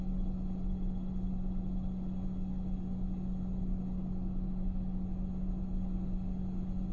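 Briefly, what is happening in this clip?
Indesit front-loading washing machine's drum spinning at a steady speed in the spin after the first rinse, with a steady motor hum over the rumble of the drum.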